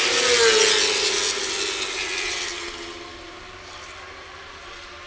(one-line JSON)
{"title": "Lillingstone Dayrell with Luffield Abbey, UK - British Motorcycle Grand Prix 2016 ... moto two ...", "date": "2016-09-02 10:50:00", "description": "moto two ... free practice one ... International Pit Straight ... Silverstone ... open lavalier mics on T bar ...", "latitude": "52.07", "longitude": "-1.02", "altitude": "149", "timezone": "Europe/London"}